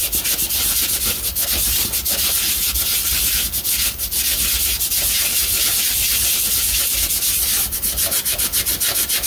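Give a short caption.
Green nylon abrasive scouring pad scrubbing back and forth over the rusty slideways of a lathe bed coated in rust-dissolver gel.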